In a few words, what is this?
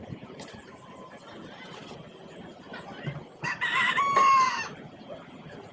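rooster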